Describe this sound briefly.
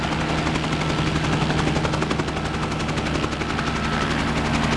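Helicopter flying nearby: rotor blades beating rapidly in a steady loud drone, with a thin steady whine above it.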